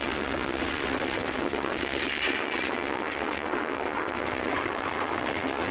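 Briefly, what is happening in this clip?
Wind rushing over a phone microphone on a moving motorbike, with a steady low engine and road hum underneath.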